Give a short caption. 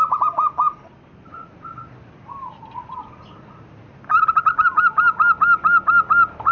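Zebra doves (perkutut) calling in bouts of rapid staccato coos.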